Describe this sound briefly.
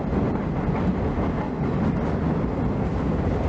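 Freight train in motion, heard from the walkway of one of its Ferromex GP40-2 diesel locomotives: a steady rumble with wheels clattering over the rail joints.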